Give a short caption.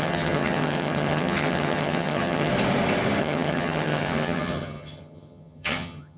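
Elevator traction machine running on a test run.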